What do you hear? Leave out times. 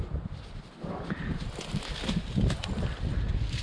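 Wind rumbling on the microphone over the rustling, scuffing footsteps of a person and a pack mule walking through brush and deadfall, the mule loaded with canvas panniers of elk meat.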